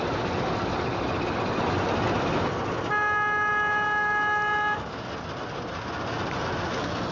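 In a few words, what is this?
truck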